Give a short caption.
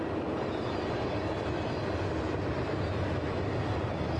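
Freight cars of a mixed manifest train (covered hoppers, tank cars, boxcars) rolling past, a steady rumble and clatter of steel wheels on the rails.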